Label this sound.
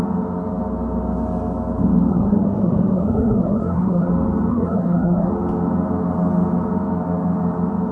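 gong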